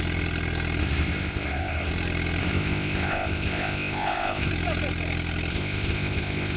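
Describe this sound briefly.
Portable fire pump's engine running steadily at idle.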